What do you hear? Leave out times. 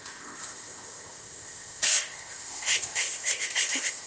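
Metal spatulas scraping and clinking against a large wok as fried noodles are tossed, over a faint sizzle.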